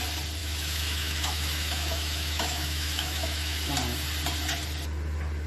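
Cubed ridge gourd frying in oil over a high flame in a metal kadai, a steady sizzle, with a perforated metal spatula stirring and clicking against the pan now and then. The sizzle drops away about five seconds in.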